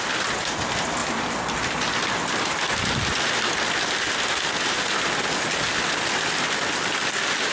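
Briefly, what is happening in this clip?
Steady rain falling during a spring storm, an even hiss that holds throughout.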